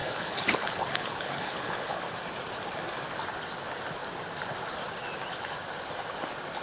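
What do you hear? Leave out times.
Shallow rocky mountain stream running steadily over stones.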